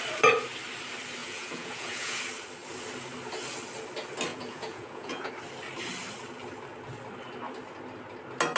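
Water sizzling in a hot metal kadhai of fried masala, loudest at first and then settling to a simmering hiss, while a perforated steel spatula stirs and scrapes the pan. There is a sharp clink about half a second in and a few more near the end as the spatula knocks the pan.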